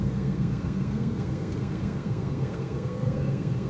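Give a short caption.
McDonnell Douglas MD-80 jet engine starting, heard from inside the cabin.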